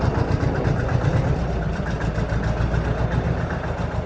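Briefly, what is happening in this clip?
Hinomoto E23 compact diesel tractor engine running at low speed as the tractor is driven slowly forward.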